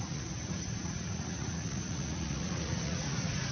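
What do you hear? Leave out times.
Steady outdoor background noise: a low rumble under a constant high hiss, with no distinct events.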